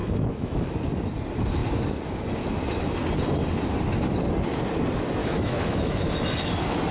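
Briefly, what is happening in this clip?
Intermodal freight cars rolling past.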